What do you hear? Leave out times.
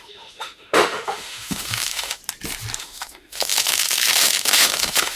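Foil wrappers of 2023 UFC Optic trading-card packs crinkling and tearing as they are handled and ripped open by hand, in irregular bursts.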